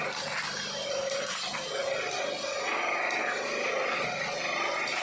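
Twin-shaft shredder, driven by a 5000-watt electric motor through a WPA 120 gearbox, running with a steady low hum while its cutter discs tear and crunch plastic shampoo and lotion sachets, with scattered crackles.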